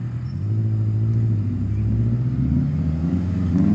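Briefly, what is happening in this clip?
Off-road 4x4's engine revving under load as it climbs a rutted dirt trail.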